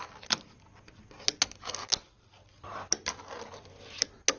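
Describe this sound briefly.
A fingerboard, a miniature skateboard, ridden with two fingers on a plywood surface: sharp clacks as the board's tail pops and the board lands, repeated over and over, with short stretches of its wheels rolling across the wood between them.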